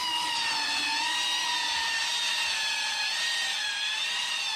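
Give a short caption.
Electric motors and propellers of a homemade foam VTOL RC plane whining at high power through its takeoff.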